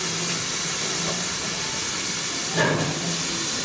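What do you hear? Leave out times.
GWR 5700 Class pannier tank steam locomotive pulling away from a stand with its train. A steady hiss of steam comes first.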